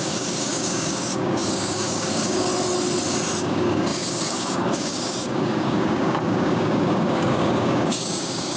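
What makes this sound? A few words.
aerosol spray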